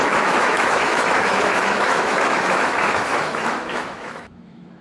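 Crowd applause, many hands clapping densely; it fades out and stops about four and a half seconds in, leaving quiet room tone.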